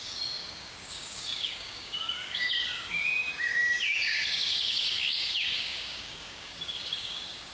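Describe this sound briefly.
Wild birds calling and singing.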